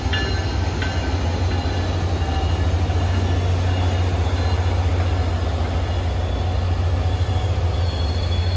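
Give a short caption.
MBTA commuter rail train passing at close range behind an F40PH-3C diesel locomotive: a steady low diesel drone with the coaches' wheels rolling on the rails.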